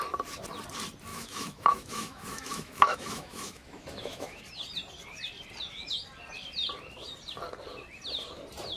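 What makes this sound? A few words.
grinding stone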